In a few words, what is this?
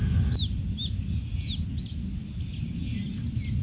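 bird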